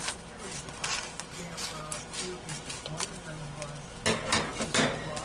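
Scissors cutting a length of plastic vacuum-sealer bag from the roll: faint snips and crinkling of the plastic, then three sharp clicks near the end.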